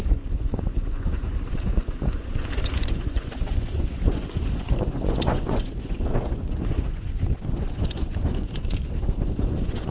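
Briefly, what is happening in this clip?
Mountain bike riding a dirt trail: heavy wind rumble on the microphone over tyre noise, with the bike rattling and clattering over bumps and a few louder clatters along the way.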